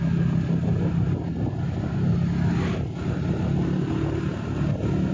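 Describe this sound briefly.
Engine of a moving road vehicle running at a steady hum, with wind and road noise rushing over the microphone.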